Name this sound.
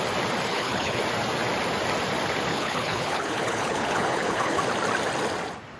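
stream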